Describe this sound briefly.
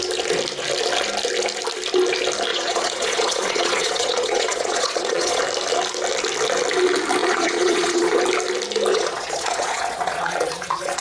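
Water running in a steady, unbroken stream, like a tap left on, with a faint steady hum beneath it.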